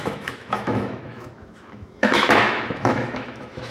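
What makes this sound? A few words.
plastic tiles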